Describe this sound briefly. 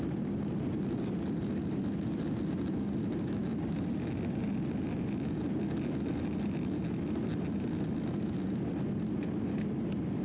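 Cabin noise of an Airbus A340-300 on its takeoff roll: its four CFM56 jet engines at takeoff thrust together with the rumble of the wheels on the runway, a loud, steady, low noise.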